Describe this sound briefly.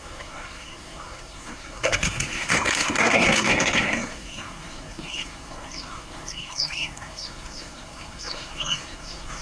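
Live fish splashing in shallow water in a metal pot, in three brief bursts.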